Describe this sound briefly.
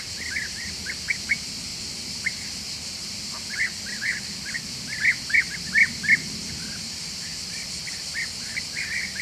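Steady high-pitched insect chorus.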